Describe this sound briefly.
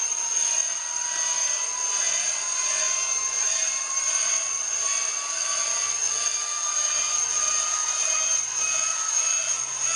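Hand-cranked inertia starter of the type used to start the Zero fighter's engine, being wound up. Its flywheel whine rises steadily in pitch as it spins faster, with a steady high whistle above it.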